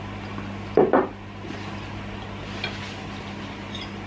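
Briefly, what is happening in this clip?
Knife and fork clinking and scraping on ceramic dinner plates, a few short sharp clinks spread through.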